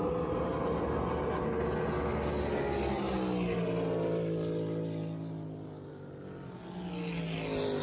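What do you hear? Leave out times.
High-powered engines of unlimited-class racing powerboats running flat out.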